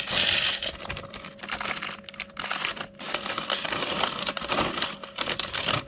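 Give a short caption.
Clear plastic parts bags crinkling and rustling as they are handled and opened, with the cardboard box rustling early on and small plastic building bricks clicking and rattling onto a wooden table.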